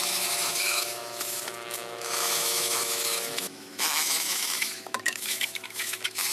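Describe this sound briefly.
Battery-powered saw cutting through bamboo.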